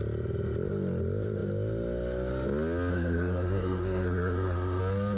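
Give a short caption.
A tuned Yamaha Y15ZR's single-cylinder four-stroke engine, bored to 68 mm with a custom cam and ported head, accelerating flat out through the gears.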